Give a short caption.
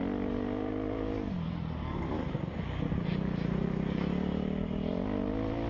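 Motocross bike engine heard from on the bike, revving hard and dropping back again and again as the rider opens and shuts the throttle and shifts through the race.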